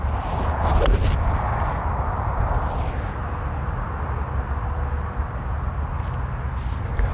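A golf iron strikes the ball once, a single sharp click about a second in. Steady outdoor background hiss follows.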